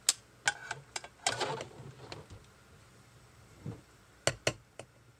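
Scattered clicks and knocks from a switched-off stick blender and a spatula being handled at a crock-pot of thick soap batter, with a short scraping sound about a second in and two sharp taps near the end.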